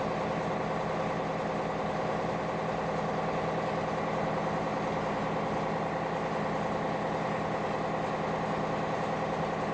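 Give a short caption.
Cargo ship's diesel engine running at a steady low speed, a constant drone made of several steady tones with no change in pitch.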